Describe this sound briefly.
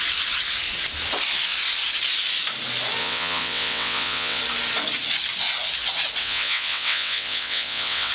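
Steady hiss of a water jet from a spray wand, spraying and splashing against a hanging wild hog carcass's bristly hide and onto concrete.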